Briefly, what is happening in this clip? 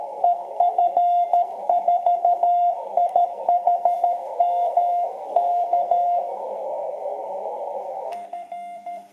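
Morse code (CW) on the 30 m amateur band at 10.105 MHz, heard through a shortwave transceiver's speaker: a single beep tone of about 700 Hz keyed in dots and dashes over a band of receiver hiss.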